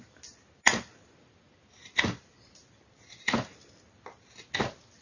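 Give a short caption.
Bark River Bushcrafter knife paring shavings off a beech wood handle blank.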